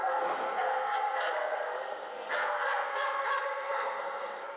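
Caucasian shepherd dogs barking in a large hall, in two loud bouts, one at the start and one about two and a half seconds in, the barks running together.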